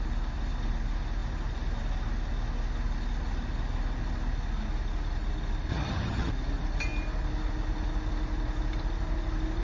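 Mobile crane's diesel engine running steadily with a low hum while it lowers a load; about five and a half seconds in, the engine's pitch rises and then holds at the higher level.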